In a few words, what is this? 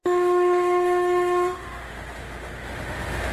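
freight train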